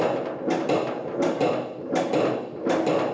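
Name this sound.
lift table pump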